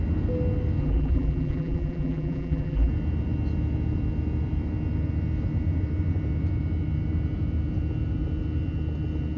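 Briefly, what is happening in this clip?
Airbus A321 cabin noise during the climb after takeoff: jet engines and airflow making a loud steady rumble with several steady whining tones above it.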